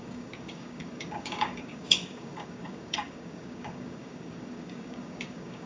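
Scattered sharp metallic clicks and taps of a screwdriver blade working in the brass screw stops of a Rohl R83 shower valve as the supply stops are turned open, the loudest click about two seconds in.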